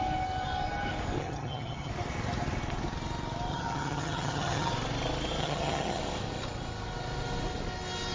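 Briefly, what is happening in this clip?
Riding a Royal Enfield Hunter 350 motorcycle through traffic: a steady low rumble of engine and wind on the microphone.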